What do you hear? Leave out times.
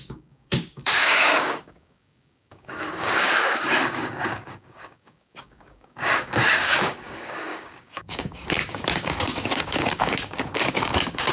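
Plastic toy packaging being handled and opened: short clicks and rustles.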